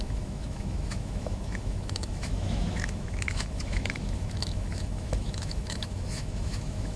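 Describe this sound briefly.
Cats crunching dry kibble: irregular crisp bites and crunches as they chew, over a steady low rumble.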